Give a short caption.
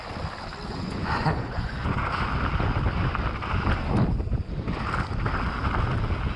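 Mountain bike descending a bike-park trail at speed: wind buffeting the camera's microphone over the irregular rattle and rumble of tyres and frame on the dirt.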